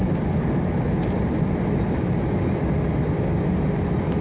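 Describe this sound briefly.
Airliner engine and airflow noise heard inside the passenger cabin during the landing approach: a steady, loud roar with a faint steady hum running through it.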